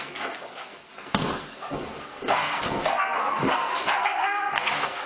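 Beagle barking and yipping in short repeated calls, most densely in the second half, with a couple of thumps.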